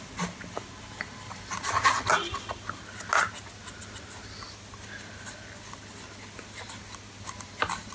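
Paintbrush strokes scratching faintly on cardboard, broken by a few light clicks and knocks. A short rustle comes about one and a half seconds in, and the sharpest knock about three seconds in.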